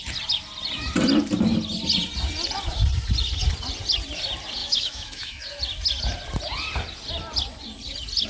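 Small birds chirping over and over in quick, short notes, with a brief voice-like call about one and a half seconds in and a low rumble underneath.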